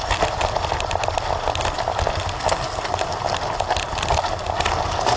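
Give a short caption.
Mountain bike clattering and rattling down a loose, rocky gravel trail, with tyres crunching over stones and a constant patter of small knocks over a steady low rumble.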